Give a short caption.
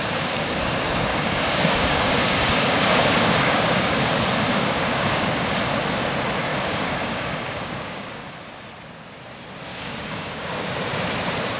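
Sea surf breaking and washing up a beach.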